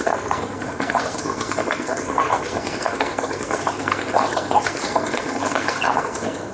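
A thin stirrer ticking and clinking against the sides of a small plastic cup of water as it is stirred quickly, a few light ticks a second, stopping about a second before a sharper click near the end.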